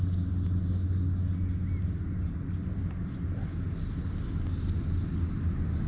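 A motor running steadily, an even low hum.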